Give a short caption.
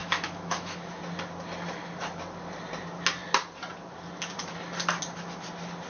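Knife blade cutting and prying at the tape and seams of a cardboard scope box, with scattered clicks, scrapes and rustles of the cardboard being handled, over a steady low hum.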